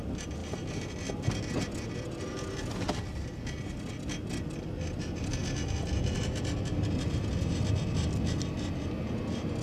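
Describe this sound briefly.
A car driving on packed sand.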